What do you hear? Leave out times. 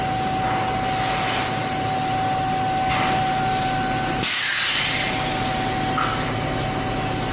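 Foundry molding-line machinery running with a steady hum and a constant whine, broken by several short hisses.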